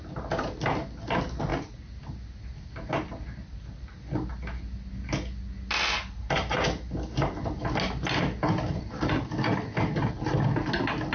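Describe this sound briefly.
Irregular light clicks, taps and scrapes of a hex key working a screw out of a plastic machine housing while the parts are handled.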